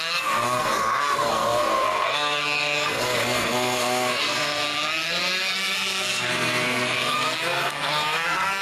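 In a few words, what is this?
RC truck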